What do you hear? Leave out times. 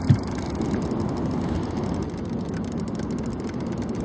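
Spinning reel ticking fast and evenly while a large catfish is played on a hard-bent rod.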